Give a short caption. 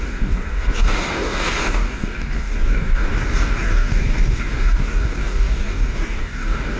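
Snowboard sliding and scraping over groomed snow with wind buffeting the microphone.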